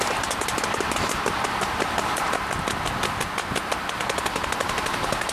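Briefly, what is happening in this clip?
Wheels of a passing Norfolk Southern freight train clattering over the rail joints.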